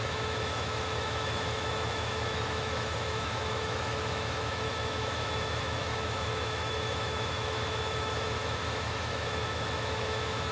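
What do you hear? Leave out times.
CRRC CDA5B1 (SRT QSY class) diesel-electric locomotive idling at a standstill: a steady engine rumble with a constant whine on top.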